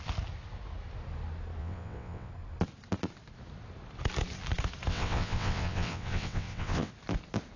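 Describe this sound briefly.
Aerial fireworks shells launching and bursting.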